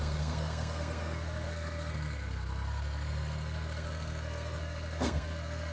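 Suzuki Carry mini truck's small engine running steadily at a constant speed, with a single sharp click about five seconds in.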